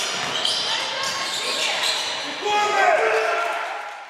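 Live sound of an indoor basketball game: a ball bouncing on the hardwood court and players' voices echoing around the gym. It grows louder about three seconds in.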